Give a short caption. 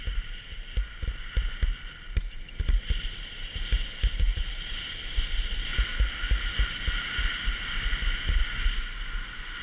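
Wind rumbling and thumping unevenly on a camera microphone during a ski descent, over a steady hiss of skis sliding and carving on groomed, packed snow.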